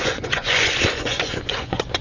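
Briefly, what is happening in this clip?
Close-miked eating sounds: a man biting into and chewing cooked turtle, with a rapid run of wet smacks, clicks and slurps from the mouth.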